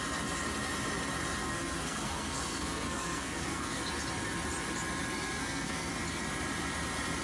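Gas furnace draft inducer motor running steadily at speed: a steady two-pitch whine over a broad rush of air.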